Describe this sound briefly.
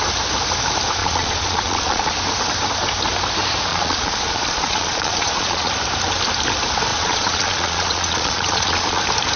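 Breaded catfish fillets frying in hot oil in an electric deep fryer: steady sizzling and bubbling with fine crackles.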